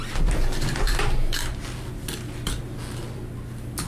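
A few light clicks and soft rustles, spread a half-second or so apart, from a person moving about and handling small objects, over faint room noise.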